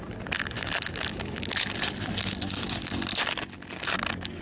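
Foil Pokémon booster pack wrapper crinkling and tearing open in the hands, a run of sharp crackles, the loudest about three and a half seconds in.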